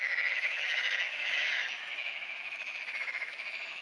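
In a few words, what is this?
frog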